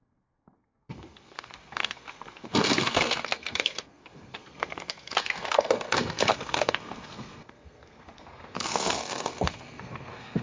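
Hard plastic cracking and crunching under a car tyre: rapid snaps and crackles in three loud bouts, starting about a second in and cutting off near the end.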